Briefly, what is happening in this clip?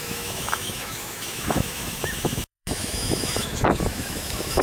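Small electric motors of a LEGO Technic RC machine running with a steady high-pitched whine.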